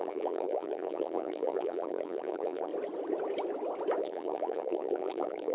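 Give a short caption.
Steady bubbling of an aquarium's air-driven sponge filter: a fast, even crackle of small bubble pops.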